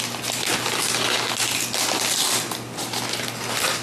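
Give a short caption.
Brown kraft-paper wrapping crinkling and rustling as it is unfolded and pulled off a potted plant, in irregular crackles throughout.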